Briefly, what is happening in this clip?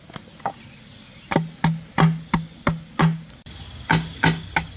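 Cleaver chopping and trimming a thin stick held against a bamboo tube.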